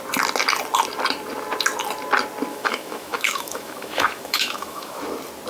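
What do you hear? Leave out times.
A person chewing white bread spread with Nutella and ice cream: a dense run of wet mouth clicks and small crackles from the crust.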